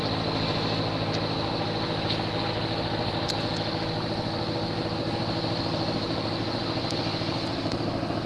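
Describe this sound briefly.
Boat engine running steadily at an even pitch.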